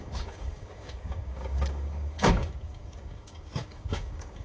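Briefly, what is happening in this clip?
Plastic retaining clips of an Audi A6 Avant tailgate's interior trim panel popping as the panel is pried and pulled off.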